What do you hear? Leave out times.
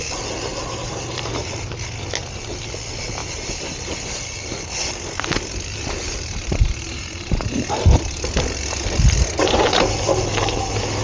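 Gravel bike riding a rough dirt singletrack: tyre and rolling noise, with the bike rattling and knocking over bumps and roots.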